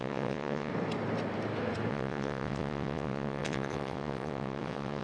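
Motor cruiser's engine running at planing speed, a steady drone over the rush of its wake, with a few light clicks about three and a half seconds in.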